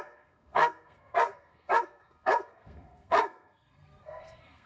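Yellow Labrador barking on cue six times in a row, about two barks a second, counting out a number. After the sixth bark the barking stops.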